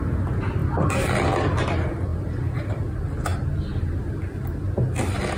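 Pages of a hardcover art book being turned by hand: two short papery swishes, about half a second in and again near the end, over a low steady hum.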